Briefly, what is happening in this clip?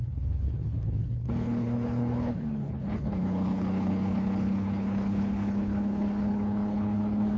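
Datsun 240Z's swapped-in Nissan RB26 straight-six, heard from inside the cabin.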